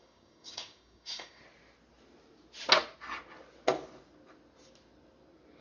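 Hands rummaging and handling objects: a handful of short knocks and rustles, the loudest about three seconds in.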